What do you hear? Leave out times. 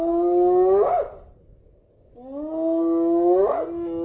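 Spotted hyena whooping.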